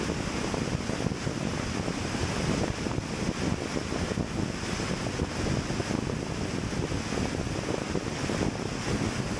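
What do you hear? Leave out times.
Steady wind rumble on the microphone, mixed with the road noise of a car driving at highway speed.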